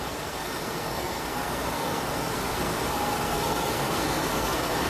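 Studer CNC grinding machine grinding a hydraulic valve cage: a steady hiss of coolant spray and grinding with a faint steady whine, growing gradually louder.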